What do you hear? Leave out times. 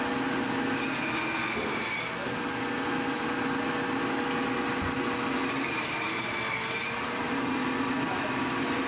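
Meat band saw running steadily.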